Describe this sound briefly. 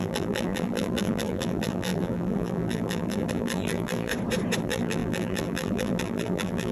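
Felting needle jabbing in and out of a ball of wool roving.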